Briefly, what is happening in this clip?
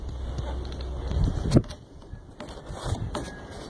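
Scattered sharp knocks and clicks, about seven spread irregularly, as a metal clamp is fitted and worked against a wooden floor joist to straighten it.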